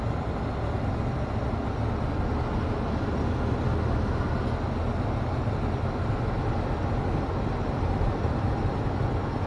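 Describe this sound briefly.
Steady road noise inside a moving vehicle's cabin.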